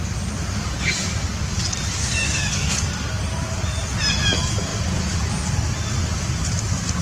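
Several short, high animal calls, each a quick run of notes stepping downward, heard a few times over a steady low outdoor rumble, with a soft knock about a second in.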